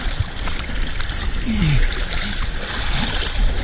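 Muddy water splashing and sloshing as a person wades and crawls through a mud pit, with scattered small splatters and drips.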